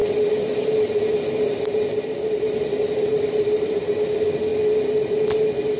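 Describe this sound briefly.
MSR Reactor canister stove burning under its pot of warm water: a steady gas hiss with a steady hum running through it, and a few faint ticks. The water is heating toward a boil.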